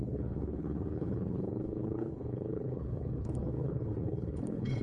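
Motorcycle engines running in slow city traffic, one revving up briefly about two seconds in. Near the end there are two short clicks and then a ringing chime.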